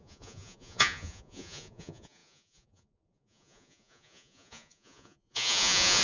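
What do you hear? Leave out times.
Angle grinder with a cutoff wheel cutting through square steel tubing.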